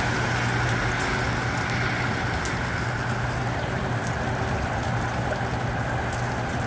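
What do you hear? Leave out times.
Steady rain falling with wind blowing through the trees.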